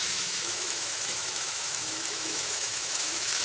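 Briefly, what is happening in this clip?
Scrambled eggs and tomato sizzling in butter in a non-stick frying pan, stirred and scraped with a silicone spatula.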